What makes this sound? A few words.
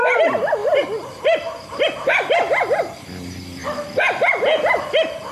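dog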